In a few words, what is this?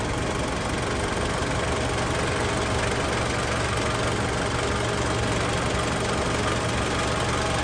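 car engine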